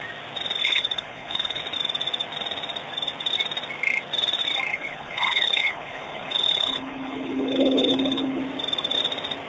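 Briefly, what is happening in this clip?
Night insect chorus.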